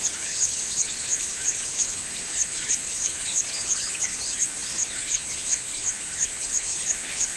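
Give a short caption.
Rural summer-morning ambience.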